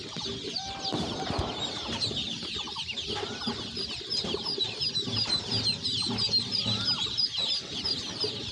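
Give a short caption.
A crowded brood of ducklings peeping nonstop, many short high peeps overlapping into a steady chorus.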